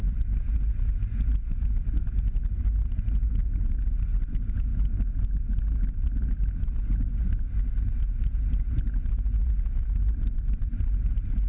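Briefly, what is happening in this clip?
Jeep Patriot driving steadily along a rough dirt road: a continuous low rumble of engine, tyres on gravel and air buffeting the outside camera.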